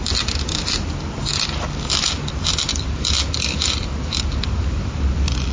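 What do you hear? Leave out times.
Small screwdriver turning a tiny screw into the centre hole of a plastic servo horn: faint, irregular scratchy clicks of the driver tip and screw.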